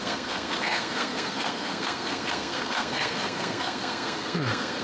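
Quick repeated strokes of a hand tool working wood, about two or three a second, over a steady background rush.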